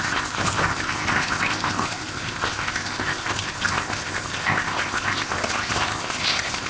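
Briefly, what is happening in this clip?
Pan of meat and cabbage stew simmering, with a steady fine crackle of bubbling and sizzling, and a spatula stirring through it with occasional sharper clicks.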